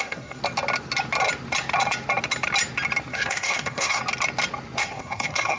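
Bent steel rod being worked out of its hole in a rusty steel lockout plate, with padlocks on the plate clinking and rattling: a rapid, irregular run of metal clicks and clanks.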